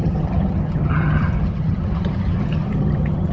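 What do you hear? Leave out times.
Minn Kota electric trolling motor humming steadily on a kayak, over water and wind noise.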